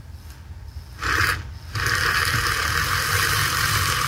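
Handheld milk frother whirring as its whisk churns a glass of coffee: a short burst about a second in, then running steadily from about two seconds in.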